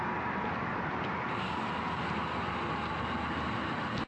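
Steady rushing noise of a road bike riding at about 17 mph: wind on the microphone and tyres rolling on grooved concrete. It cuts out suddenly for a moment near the end.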